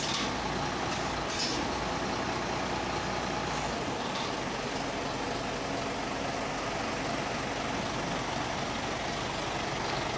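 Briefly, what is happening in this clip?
Diesel engine of a truck with a mounted hydraulic crane running steadily at idle.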